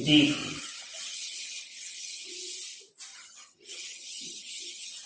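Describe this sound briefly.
Blackboard duster wiping chalk off a chalkboard.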